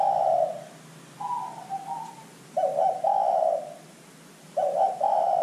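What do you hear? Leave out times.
Spotted dove cooing over and over.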